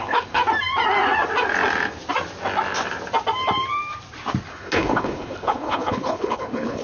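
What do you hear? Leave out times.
Chickens clucking.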